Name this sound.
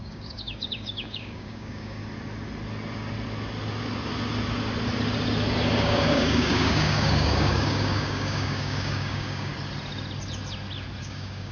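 birds, vehicle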